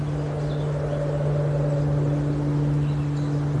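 A steady low hum of two constant tones that does not change.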